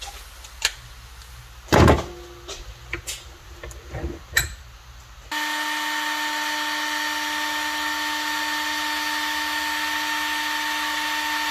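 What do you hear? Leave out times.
Workbench handling noises: a few sharp knocks and clacks.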